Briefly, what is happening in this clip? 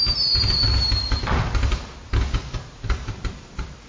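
Fireworks.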